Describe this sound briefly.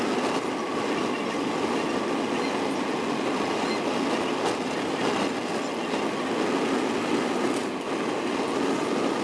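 Steady road and wind noise inside a car cruising at motorway speed.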